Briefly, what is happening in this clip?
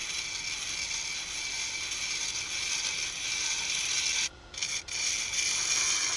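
Carbide turning tool cutting a spinning maple burl bowl on a wood lathe: a steady, hissing scrape of shavings coming off.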